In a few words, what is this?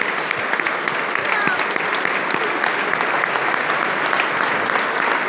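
applause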